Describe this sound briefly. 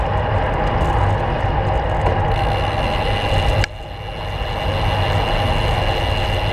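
Riding a road bicycle through city traffic, heard from a handlebar-mounted camera: steady wind rumble on the microphone mixed with the engines and tyres of cars and vans alongside.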